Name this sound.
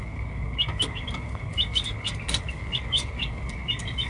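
chick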